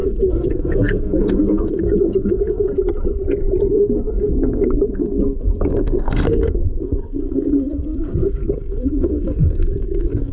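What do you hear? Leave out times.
Muffled underwater sound heard through a camera housing while swimming over a reef: a steady low rush of water with scattered sharp clicks.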